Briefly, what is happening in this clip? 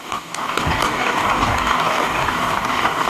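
Hand claps.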